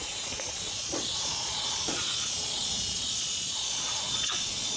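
Steady high-pitched buzzing of a forest insect chorus, with one short sharp click or chirp about three-quarters of the way through.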